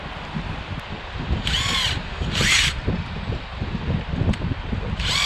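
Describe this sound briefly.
Cordless drill running in three short bursts while wire fence mesh is fastened to a wooden post.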